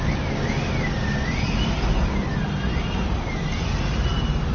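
Suzuki Cultus car running with a low engine and road rumble. Over it is a faint siren-like wail that rises and falls in pitch roughly once a second.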